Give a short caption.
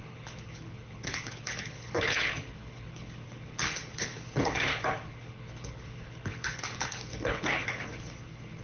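Tarot cards being shuffled and handled: scattered short rustles and taps at irregular intervals, over a steady low hum.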